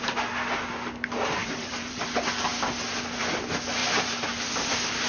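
Styrofoam packing and a plastic bag rustling and rubbing as a studio monitor speaker is unpacked from its cardboard box, with scattered small knocks. A steady low hum runs underneath.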